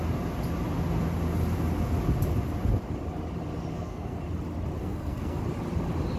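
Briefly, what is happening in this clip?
Electric commuter train heard from inside the passenger car.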